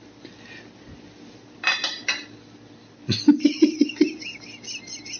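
Forks clinking and scraping on plates during a meal, with a quick run of about six sharp knocks a little past three seconds in, followed by a thin high-pitched scraping.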